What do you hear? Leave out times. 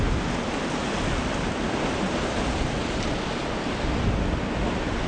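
Steady rush of breaking surf and choppy inlet waves, with wind buffeting the microphone.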